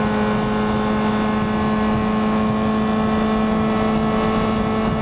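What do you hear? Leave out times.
Small racing car's engine heard from inside the cabin, held at high revs in a steady drone.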